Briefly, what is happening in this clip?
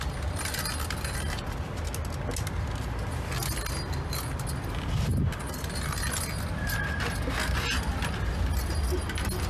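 Plastic balls rattling and clicking around the tracks of a plastic cat tower ball toy as a kitten wrestles and rolls it on a tile floor, in scattered bursts.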